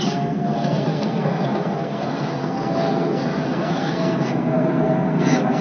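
Traxxas TRX-4 RC crawler's electric motor and geartrain whining steadily, the pitch drifting slowly as the truck crawls over rocks, with the creek's running water hissing behind it.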